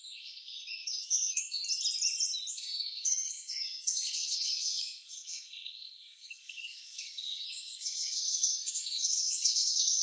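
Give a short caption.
A chorus of many birds chirping and trilling together: dense, overlapping high calls, with short downward-sliding notes and fast trills, swelling louder and softer.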